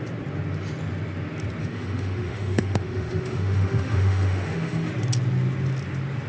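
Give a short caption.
Steady low vehicle rumble, with a few light, scattered metallic clicks from a thread tap being turned by hand into a diesel injector cup to cut threads for the puller.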